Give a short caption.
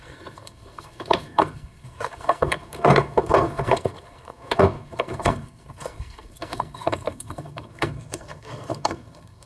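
The plastic engine cover and ribbed air-intake duct of a 2011 Volkswagen Jetta being handled and pressed back into place. Irregular plastic clicks and knocks sound throughout.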